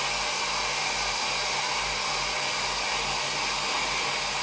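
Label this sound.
background noise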